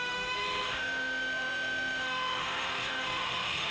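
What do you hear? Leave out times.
Align T-Rex 600 radio-controlled helicopter in flight, heard from a camera mounted on the helicopter itself: a loud, steady high whine of its drive train and rotor.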